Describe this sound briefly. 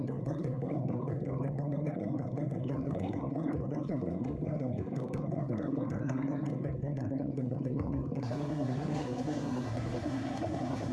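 Kawasaki HD3 125's single-cylinder two-stroke engine running on its first start after an overhaul.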